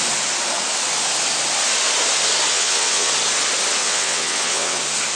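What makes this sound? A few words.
hiss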